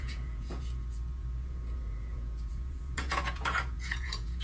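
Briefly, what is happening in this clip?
Scattered light clicks and knocks of hard plastic parts being handled: a projector lamp fan and its housing being fitted back into an open projector chassis by hand.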